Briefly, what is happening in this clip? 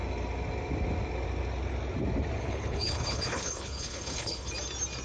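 John Deere tractor's diesel engine running steadily as it pulls a MaxEmerge 2 planter past, growing slightly louder as it nears.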